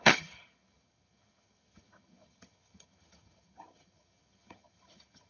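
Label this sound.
whip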